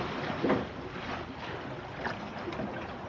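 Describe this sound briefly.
Water rushing and splashing irregularly against the hull of a Finn dinghy under sail, with wind buffeting the microphone.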